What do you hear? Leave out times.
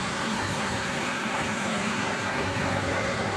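Makage BF 1500 single-disc floor scrubbing machine running, its rotating brush scrubbing a wet, foamy stone floor: a steady motor hum under an even scrubbing hiss.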